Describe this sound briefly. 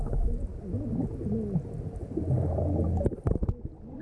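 Muffled underwater churning and bubbling from the water around swimmers, picked up by a camera in its waterproof housing: a dull, fluctuating rumble with no treble, broken by a few small knocks.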